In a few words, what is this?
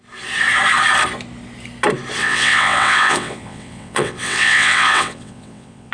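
hand plane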